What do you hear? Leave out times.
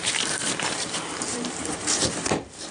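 Gloved hands handling bathtub faucet parts: rubber-glove rustling and scattered small clicks.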